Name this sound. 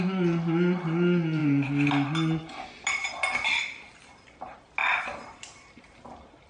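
cutlery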